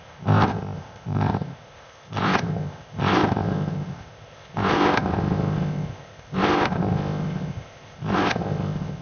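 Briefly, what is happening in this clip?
Mercedes R231 SL63 AMG's twin-turbo V8 through a MEC Design aftermarket exhaust, stationary.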